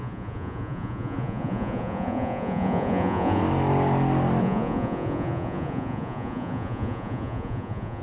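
Street traffic, with motorcycles passing close by. The engine sound swells to its loudest about three and a half seconds in, then fades.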